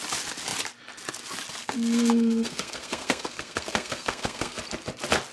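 Yellow padded mailer envelope rustling and crinkling as it is handled and pulled open, a dense run of small crackles. About two seconds in comes a short steady hum lasting under a second.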